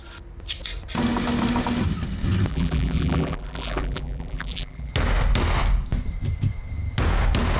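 Industrial cylinder-arm sewing machine stitching through layers of leather in short runs, the needle clattering rapidly. It stops and starts, with two louder runs of about a second each in the second half.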